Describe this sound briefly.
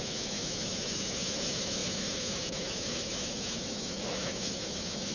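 Steady hiss of paint being sprayed onto a carved MDF panel.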